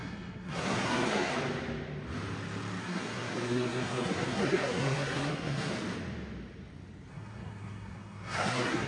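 Monster truck engine revving hard in bursts: a loud blast about half a second in and another near the end, with the engine note climbing and falling in between.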